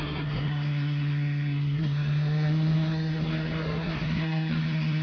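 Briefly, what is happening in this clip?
Motorcycle engine running at a held pitch.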